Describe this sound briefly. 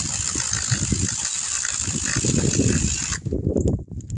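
Battery-powered Seesii PS610 pole saw's brushless motor and 6-inch chain spinning up with a short rising whine and cutting through a roughly inch-and-a-half dead pecan limb.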